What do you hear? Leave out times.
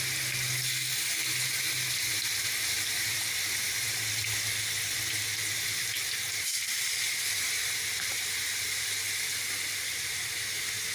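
Marinated sliced beef frying in hot oil.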